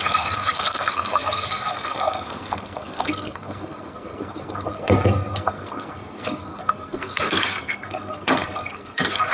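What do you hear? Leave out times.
Water pouring into a metal cooking pot of fried chicken and vegetables.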